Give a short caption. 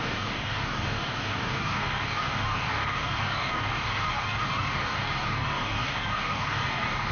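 A heavy vehicle engine running steadily at idle.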